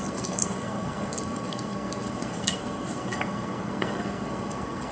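Small crackles and soft clicks of quail eggshell being peeled by hand off a hard-boiled quail egg. The clicks are thickest about the first half-second and come sparsely after that.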